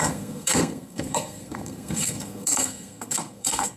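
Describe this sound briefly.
Metal spoon stirring okra and carrots in curry sauce in a pot, clinking and scraping against the pot with irregular knocks.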